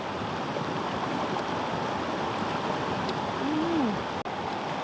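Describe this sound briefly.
Fast stream rushing over rocks, a steady loud wash of water.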